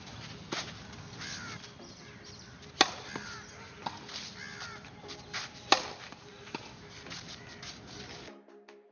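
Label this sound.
tennis racket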